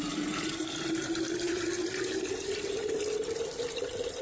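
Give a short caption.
Water poured in a steady stream into a glass jar, splashing and bubbling, with a tone that rises in pitch as the jar fills.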